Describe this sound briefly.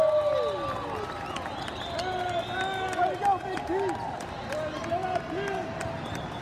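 Steady hubbub of a large hall full of volleyball courts, with scattered sharp smacks of volleyballs being hit and bounced.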